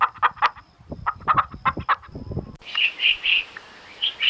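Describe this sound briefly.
Chickens clucking in rapid runs of short calls.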